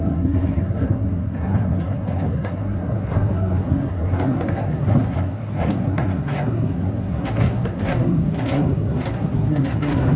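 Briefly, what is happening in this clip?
Cable-recycling machinery running with a steady low hum. Over it is a dense, irregular rattle of small clicks as shredded coax-cable granules fall onto a screen.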